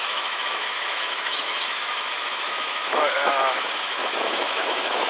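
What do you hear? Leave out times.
Steady faint outdoor background noise.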